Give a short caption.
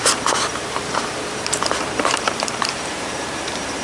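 A white paperboard phone box and its lid being handled.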